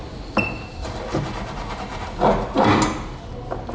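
Handling noises as a supply wire is connected to a circuit board: a light click about half a second in, then two short scraping rubs a little before and around three seconds, the second the louder.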